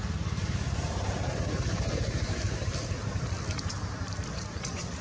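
Low, fluctuating rumble of wind buffeting the microphone, with a few faint clicks near the end.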